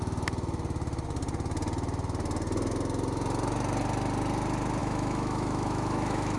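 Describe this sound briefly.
Riding lawn tractor's small engine running steadily in gear as the tractor drives along, its throttle worked by a foot gas pedal.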